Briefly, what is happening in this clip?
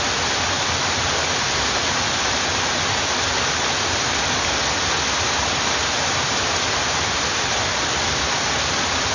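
Narrow two-tier waterfall pouring down a rock face: a steady, unchanging hiss of falling water.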